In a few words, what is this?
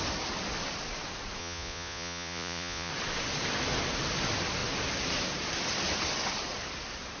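sea waves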